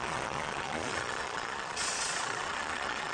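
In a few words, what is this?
diesel railcar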